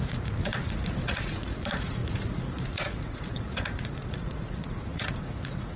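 Laptop keyboard keys pressed one at a time: slow, irregular single clicks, roughly one a second, over a faint low room hum.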